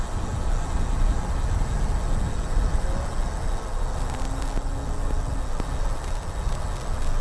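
Headwind buffeting the microphone of a camera on a moving bicycle: a loud, steady low rumble with a rushing hiss over it.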